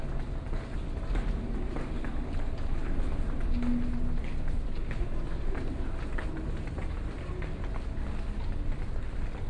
Chiang Kai-Shek Memorial Hall Station - soundwalk
The road from the ground, Then go into the MRT station, Sony PCM D50 + Soundman OKM II
Taipei City, Taiwan, 6 September